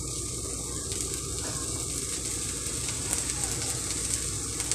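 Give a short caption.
Egg rolls frying in hot oil in a cast-iron skillet: a steady sizzle.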